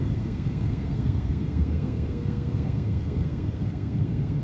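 Steady low rumble of Boeing 737-800 cabin noise, engines and airflow heard from a window seat during the low-altitude approach.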